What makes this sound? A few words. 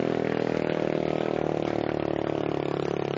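vehicle engine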